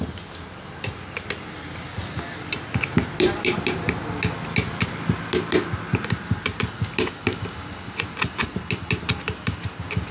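Irregular sharp metallic clicks and taps, a few a second, of a screwdriver and small parts against the metal end of an electric power steering motor as parts are fitted at its shaft end.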